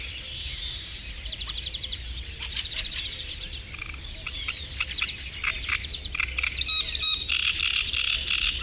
Gmina Tykocin, Poland - great reed warbler and marsh frogs soundscape ...
Kiermusy ... great reed warbler singing ... frog chorus ... sort of ... open lavalier mics either side of a furry table tennis bat used as a baffle ... warm misty morning ... raging thunderstorm the previous evening ...